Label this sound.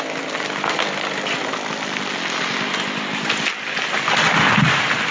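chainsaw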